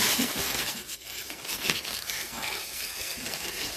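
Large butternut squash leaves and vines rustling and crinkling as hands push through them, loudest in the first second.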